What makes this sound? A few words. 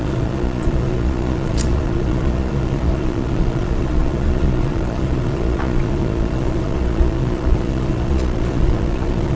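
room hum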